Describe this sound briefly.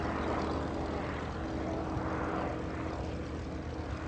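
Bristol F.2B Fighter biplane's Rolls-Royce V12 aero engine running as it flies past.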